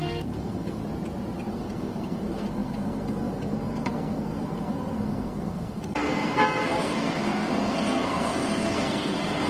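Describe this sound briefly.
Street ambience.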